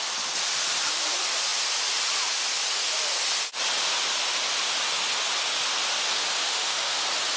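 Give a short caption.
Waterfall pouring, a steady rushing hiss.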